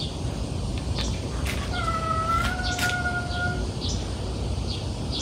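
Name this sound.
cat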